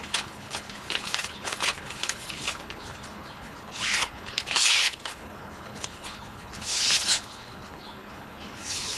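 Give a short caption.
Newspaper rustling and crackling as a freshly sharpened single-bevel knife slices through it in several strokes, cutting off thin strips to test the edge.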